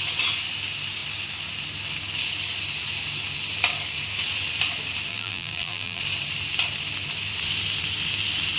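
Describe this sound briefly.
Paneer blocks frying in hot oil in a pan.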